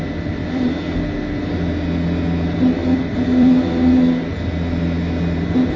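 EMCO Maxxturn 65 CNC turning centre cutting an aluminium sprocket: a steady machine hum with low tones that come and go as the cut proceeds.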